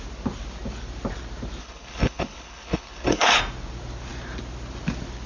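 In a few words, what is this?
scoring tool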